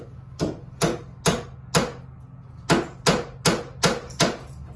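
Hammer driving a nail into a wooden bench plank: about ten sharp strikes in two runs, roughly two a second, with a short pause between the runs.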